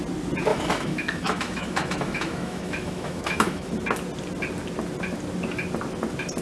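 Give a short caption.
Lemon juice squeezed from a plastic squeeze bottle into a small measuring cup.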